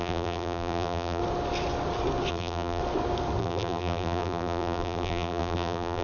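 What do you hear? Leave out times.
Wilted lemongrass leaves rustling and crackling in the hands as they are folded and bound into bundles, a scatter of short dry crackles over a steady low hum.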